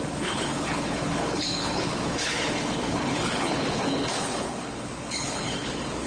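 Hot-forging line running: a steady industrial din with a low hum, repeated hissing blasts each about a second long, and short high metallic squeals.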